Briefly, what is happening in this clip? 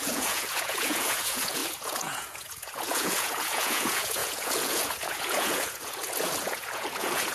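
Fast, flooded river water rushing and splashing close to the microphone, with irregular surges of splashing as a person swims and wades across the current.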